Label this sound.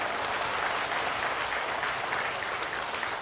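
applause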